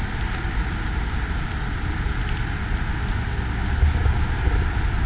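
Wind buffeting the camera microphone outdoors: a steady but fluctuating low rumble with a faint hiss above it.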